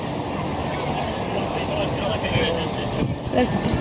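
Steady outdoor street noise with faint, indistinct voices in it.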